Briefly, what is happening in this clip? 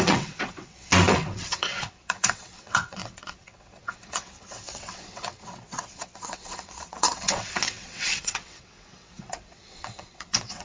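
Light clicks, knocks and scrapes of hands and a small screwdriver working on a plastic wall socket as its plug is pulled out and its cover plate is unscrewed.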